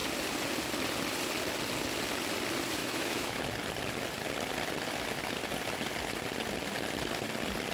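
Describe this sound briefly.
Heavy rain falling steadily and splashing onto wet rocks and puddles.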